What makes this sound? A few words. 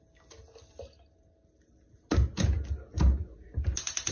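water tap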